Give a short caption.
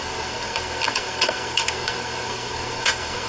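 Wooden two-part antenna jig being handled and fitted back together: scattered small clicks and taps.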